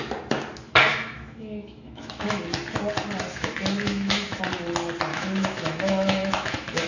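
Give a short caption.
A tarot deck handled and shuffled.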